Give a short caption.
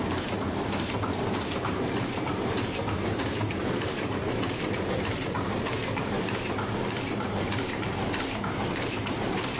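High-speed paper cup making machine running.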